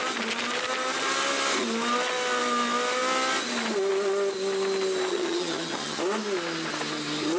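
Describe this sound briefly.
Toyota AE86 engine heard from inside the cabin while drifting, its pitch rising and falling over and over as the throttle is blipped and shifts are made.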